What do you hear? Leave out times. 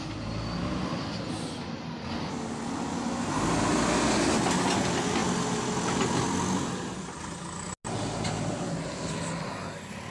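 JCB backhoe loader's diesel engine running loud and steady.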